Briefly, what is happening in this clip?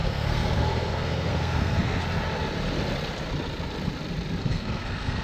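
John Deere tractor's diesel engine running steadily under load while plowing a flooded paddy.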